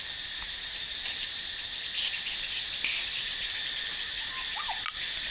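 Steady high-pitched insect chorus. One sharp click about five seconds in.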